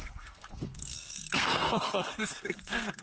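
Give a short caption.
Spinning fishing reel being cranked in bursts under the load of a heavy fish, its gears and drag ticking and ratcheting.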